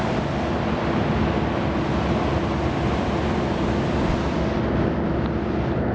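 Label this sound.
motorcycle engine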